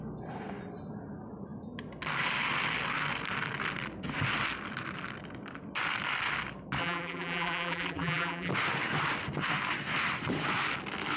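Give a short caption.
Raw rice grains poured into a plastic tub: a dry, rushing hiss of grains pattering onto the plastic and onto rice already there, with scattered sharp ticks of single grains landing. The pouring stops and starts several times.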